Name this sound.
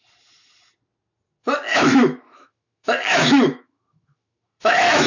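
sneeze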